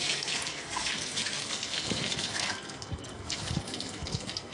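Kitchen tap running water into a sink, with scattered light knocks and clinks.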